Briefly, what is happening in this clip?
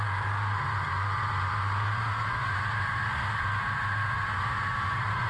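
360 sprint car V8 running at racing speed, heard on board the car, a steady loud drone held through the laps.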